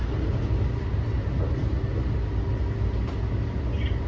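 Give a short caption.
Inside an NJ Transit multilevel passenger coach: the steady low rumble of the train running on the rails.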